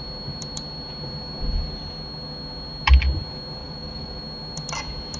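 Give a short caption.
Computer keyboard keystrokes and mouse clicks, few and scattered.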